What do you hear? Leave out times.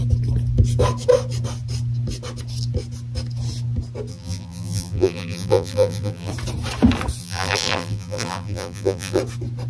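A pen scratching and tapping on paper in short, irregular strokes, with a steady low hum underneath.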